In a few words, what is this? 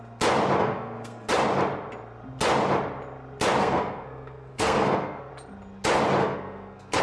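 pistol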